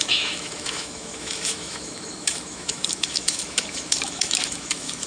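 Wet mud scooped by hand and patted onto a banana-leaf-wrapped parcel, a run of short light pats and slaps starting about halfway through.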